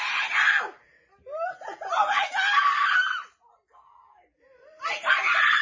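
A young woman screaming at her friends in three loud outbursts with short pauses between them.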